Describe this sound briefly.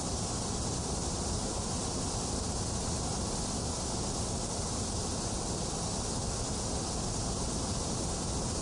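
Steady, unchanging white noise of the kind played to soothe babies to sleep: a low rumble and a high hiss with a weaker middle, no drops, breaks or changes.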